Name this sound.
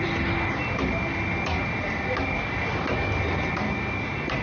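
footsteps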